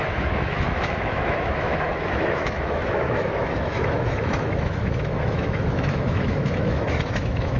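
Red Arrows' BAE Hawk jet engines overhead: a loud, steady rushing noise with no break.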